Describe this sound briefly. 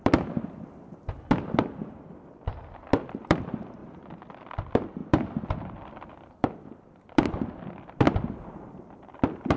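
Aerial firework shells launching and bursting in quick succession.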